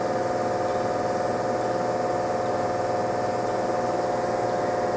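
Greater Anglia electric multiple unit standing at the platform, its onboard equipment giving a steady electrical hum with a few fixed tones.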